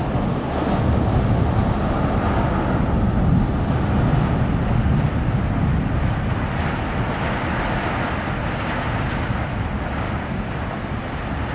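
Hailstorm: a steady roar of wind and heavy hail and rain beating on the building and its windows, with a deep rumble underneath and a few sharp clicks of hailstones striking the glass.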